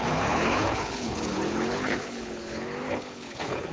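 Ram TRX's supercharged V8 revving up and down as the truck's tyres spin on loose gravel, getting fainter near the end.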